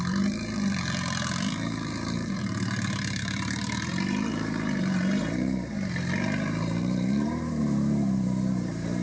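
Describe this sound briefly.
Suzuki Samurai 4x4's engine revving up and down over and over as the lifted off-roader crawls and climbs over rough, bumpy ground.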